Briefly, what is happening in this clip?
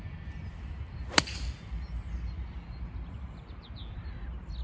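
A golf iron (6-iron) striking the ball on a full swing.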